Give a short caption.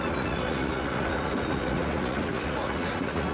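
Moscow metro carriage running along the tunnel, heard from inside the car: a loud, steady rumble and rattle of the train that does not let up.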